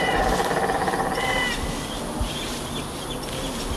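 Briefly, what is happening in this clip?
Woodland animal calls.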